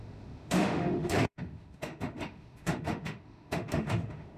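Smart locker vending machine's electric locker locks releasing one after another during a whole-machine test, which opens every locker in turn. A louder clunk comes about a second in, then a run of short, sharp clicks, about two or three a second.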